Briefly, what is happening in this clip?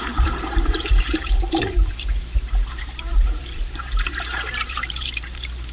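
Swimming-pool water with the microphone going under the surface.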